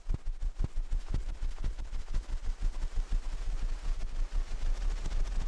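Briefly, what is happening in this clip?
Loud close-miked scratching and rubbing on a microphone.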